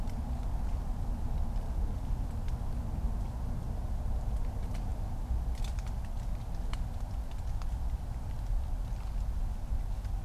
Königsheide, Berlin - forest ambience at the pond
Part 1 of a 12h sonic observation at Königsheideteich, a small pond and sanctuary for amphibia. Recordings made with a remote controlled recording unit. Distant city drone (cars, S-Bahn trains etc.) is present more or less all the time in this inner city Berlin forest. Drops of rain
(IQAudio Zero/Raspberry Pi Zero, Primo EM172)
Deutschland, 23 May 2020